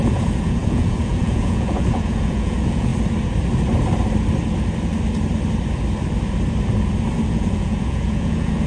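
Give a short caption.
Steady engine hum and tyre noise on a wet road, heard from inside a moving vehicle.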